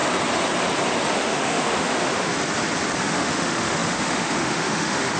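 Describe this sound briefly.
Steady rush of fast water in a steep river gorge.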